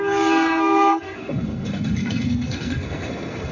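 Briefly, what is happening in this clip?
Train air horn sounding two long multi-note blasts.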